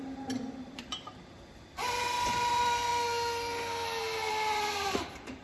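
Hydraulic pump of a cattle hoof-trimming chute running: a steady whine that starts abruptly about two seconds in, sinks slightly in pitch, and cuts off after about three seconds. A few sharp knocks come before it.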